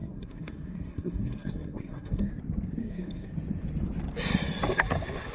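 Wind on the microphone and water moving around a kayak, with a conventional saltwater fishing reel being cranked to wind in line. Noise swells for about a second near the end.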